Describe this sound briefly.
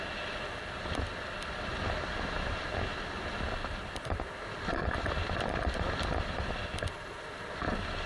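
Mountain bike riding fast down a dirt singletrack.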